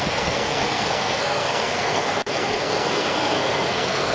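5.7-litre Vortec V8 of a 2002 Chevrolet Express van idling, heard up close in the open engine bay as a steady running noise. The sound cuts out for an instant about halfway.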